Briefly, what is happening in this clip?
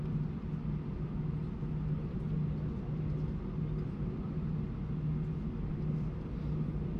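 Steady cabin noise of an Airbus A319 taxiing: the idling jet engines and cabin air make a constant low hum with a steady low tone.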